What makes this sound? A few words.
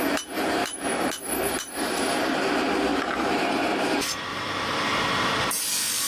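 hammer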